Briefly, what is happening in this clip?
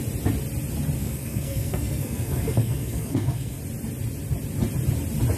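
A moving train heard from its open doorway: a steady rumble of wheels on the track, with irregular clicks and clacks as the wheels pass over rail joints.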